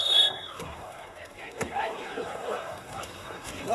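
A short, shrill whistle blast at the very start, then distant shouting from players and coaches across the pitch.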